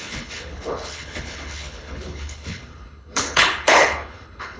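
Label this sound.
hand clap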